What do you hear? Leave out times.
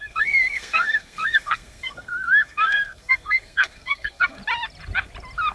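Coyotes yipping and yowling: a rapid series of short, high, rising and falling calls.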